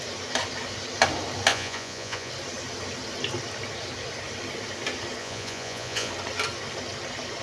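Oil sizzling faintly as somas pastries deep-fry in a steel kadai, with a scattering of light clicks from a metal spoon knocking against the pan as it works the oil over them.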